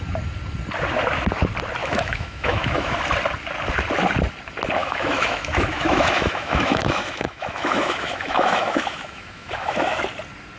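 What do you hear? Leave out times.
Shallow muddy paddy water splashing and sloshing in irregular bursts as a person wades and grabs fish by hand.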